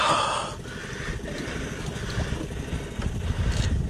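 Boat motor running steadily with a fine, even pulsing, under a fluttering low rumble of wind on the microphone. A short rush of noise comes right at the start.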